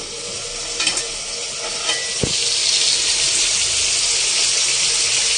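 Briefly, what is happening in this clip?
Food frying in hot oil in a pan, a steady sizzle.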